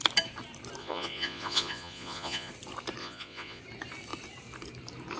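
Chopsticks clicking and scraping against a ceramic noodle bowl in a run of sharp clinks, along with close-up chewing.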